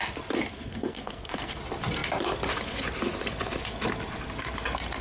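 Hard plastic parts of a Kitfort KT-559 stick vacuum clicking and knocking irregularly as they are handled: the dust container with its filter, then an extension piece.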